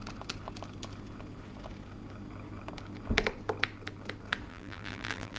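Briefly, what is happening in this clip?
Irregular light clicks and taps.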